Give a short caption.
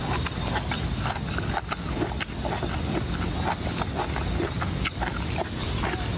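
Close-miked chewing and lip-smacking as a man eats pieces of raw beef tripe: a dense, uneven run of mouth clicks and smacks.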